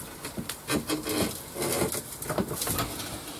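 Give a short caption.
Homemade sheet metal bender folding a 1.2 mm steel sheet, the upper limit of what it can bend: irregular ticks, scrapes and small clicks of metal under strain as the bending leaf is levered up.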